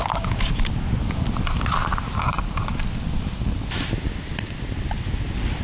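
Small plastic egg container being opened by hand: the snug lid squeaks and creaks as it is worked open, with scattered clicks and one sharp click near the end, over a steady low rumble.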